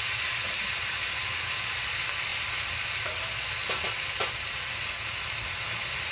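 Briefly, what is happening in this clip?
Chicken pieces and vegetables sizzling steadily in a hot cast iron wok, over a low steady hum.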